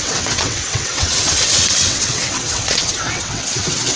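A few faint, irregular knocks of a mare's hooves on dry ground as she trots away, the loudest about three seconds in, over a light outdoor hiss.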